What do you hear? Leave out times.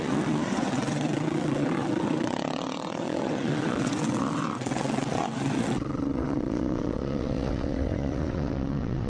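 Off-road dirt-bike engines revving and accelerating across several edited clips, with abrupt changes in the sound at each cut. The longest clip, from a camera riding on a bike, has its engine heard close up under a steady rush of noise.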